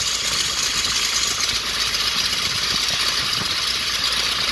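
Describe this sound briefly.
Wright Whirlwind R-760-8 seven-cylinder radial engine of a 1929 Waco Taperwing idling steadily with its propeller turning, on its first run after a complete restoration.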